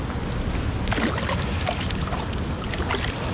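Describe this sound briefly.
Water splashing and trickling.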